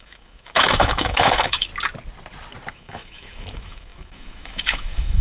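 A sudden burst of clattering, rustling noise about a second in that lasts about a second and trails off into scattered clicks, then insects start a steady high buzz about four seconds in.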